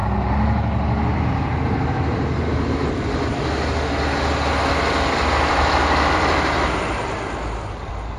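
Scania R420 tractor unit's 12-litre straight-six diesel running as the truck drives up and turns in front of the listener. The engine hum and rushing noise swell to a peak about five to six seconds in, then ease off.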